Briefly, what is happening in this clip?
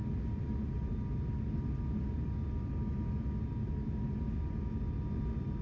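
Airliner cabin noise during descent: a steady engine and airflow drone with a constant high whine running through it.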